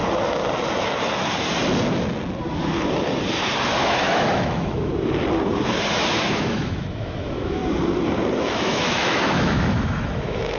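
F-16 Fighting Falcon's single jet engine at takeoff power as the fighter takes off down the runway: a loud, steady rushing roar that swells and eases several times.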